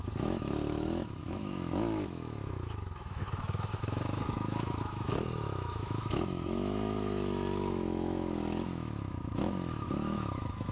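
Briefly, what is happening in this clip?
Small dirt bike's engine revving up and down repeatedly while being ridden over rough dirt and gravel, with rattles and clatter from the bike.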